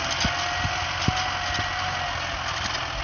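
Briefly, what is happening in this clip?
Tractor engine running steadily under load as it pulls a disc plough through dry soil, with a steady whine over the hum and a few scattered sharp clicks. It slowly grows fainter as the tractor moves away.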